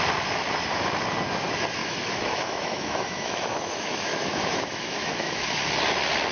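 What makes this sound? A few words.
turboprop aircraft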